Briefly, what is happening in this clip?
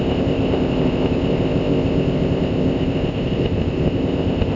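A car being driven steadily, heard from an onboard camera: a constant, loud rumble of engine, tyres and wind with no marked revving or changes.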